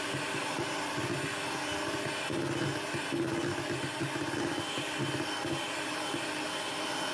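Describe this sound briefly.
Electric hand mixer running steadily at one speed, its wire beaters whisking brownie batter in a plastic bowl and knocking irregularly against the sides.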